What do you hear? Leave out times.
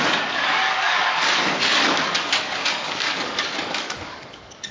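Badminton arena crowd chattering.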